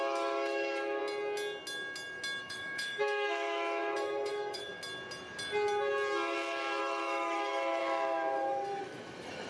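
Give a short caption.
A Western Cullen Hayes railroad crossing bell starts ringing rapidly as the crossing signals activate, and keeps ringing throughout.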